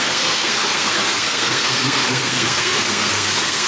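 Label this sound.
noise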